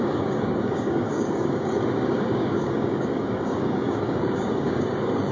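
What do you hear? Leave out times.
Steady road and engine noise inside a car's cabin while cruising at highway speed.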